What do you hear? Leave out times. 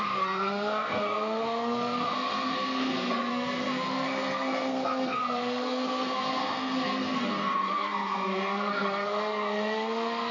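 Toyota Altezza spinning donuts, its engine held at high, steady revs that dip briefly a couple of times, with the tyres skidding on the wet slab throughout.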